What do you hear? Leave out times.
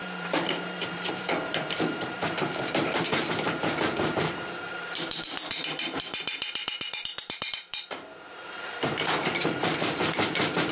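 Metal clinking and knocking as scrap steel is dropped and tamped into a square steel tube canister.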